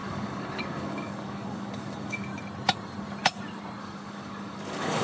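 Two sharp metallic clinks about half a second apart as a steel pin is worked into the bushed bore of an excavator link, over a steady low hum. A brief rushing noise swells near the end.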